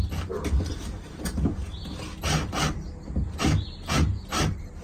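DeWalt XR cordless drill-driver driving a fixing through a metal bracket into a wooden door in about five short bursts, the fixing grating into the wood.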